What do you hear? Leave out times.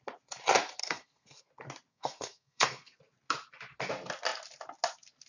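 A 2012-13 Panini Prime hockey card box being unwrapped and opened by hand: plastic wrapper crinkling and tearing, cardboard box opening and the foil-wrapped pack being lifted out, in irregular rustling bursts.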